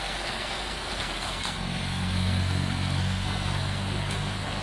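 Wet concrete sliding down a mixer truck's chute and pouring onto the ground, a steady rushing hiss. From about one and a half seconds in, a low engine hum joins it, loudest around two and a half seconds in.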